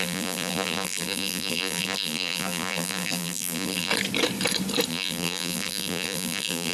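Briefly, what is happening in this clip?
Close-miked chewing of a Jamaican beef patty, with soft crunching and crackling of its flaky pastry crust and many small wet mouth clicks.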